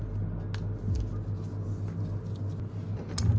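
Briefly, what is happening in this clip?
Parts of a mechanical keyboard being handled during disassembly: scattered light clicks and taps of plastic and metal as the plate-and-board assembly is worked out of the case.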